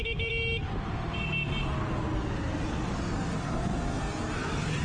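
Rapid beeping tone for the first second, with a short repeat about one and a half seconds in, then a steady rush of wind and road noise with a low hum, as heard while riding through city traffic.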